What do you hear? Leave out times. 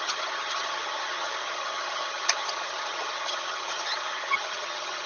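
Chopsticks and fingers packing cut chicken pieces into a stainless steel bento box: a few light clicks and taps on the metal.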